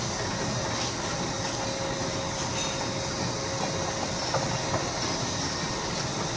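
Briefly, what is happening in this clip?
High-speed continuous cartoning machine running at about 150 cartons per minute: a steady mechanical clatter from its conveyors and folding arms, with a thin steady tone underneath.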